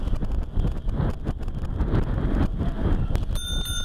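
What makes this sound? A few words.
bicycle bell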